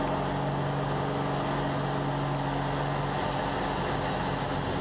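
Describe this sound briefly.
Slick 540 aerobatic aircraft's six-cylinder Lycoming engine and propeller droning steadily, heard from inside the cockpit with a haze of wind noise.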